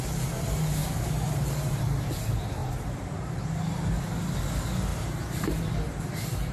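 A steady low hum, with a few faint taps and scrapes as a small glass presses crushed biscuit crumbs into a glass dish.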